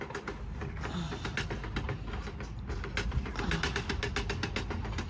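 Metal playground swing chains clicking and creaking as the swing rides back and forth, in irregular clicks that are thickest about three and a half seconds in, over a steady low rumble.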